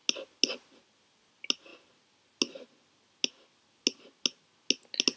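Computer mouse button clicks: a dozen or so short, separate clicks at uneven intervals, with a quick run of several near the end.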